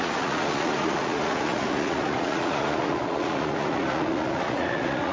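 A field of dirt-track race trucks running at speed around the oval, several engines overlapping in one loud, steady drone.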